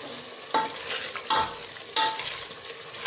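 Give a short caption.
Ladle scraping and knocking against the sides of a pressure cooker pot while minced meat is stirred and fried in oil, over a steady sizzle.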